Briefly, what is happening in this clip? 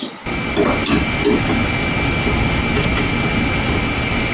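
Hand socket ratchet clicking in runs as it turns a sway bar link nut, with sharper metal knocks and clinks of the tools against the link. A steady rushing noise sits under the clicking in the later part.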